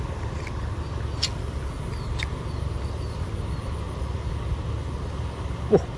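Steady low outdoor rumble with two faint clicks about a second and a half and two seconds in, and a short falling squeak near the end.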